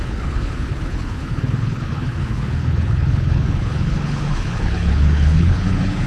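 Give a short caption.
Street traffic.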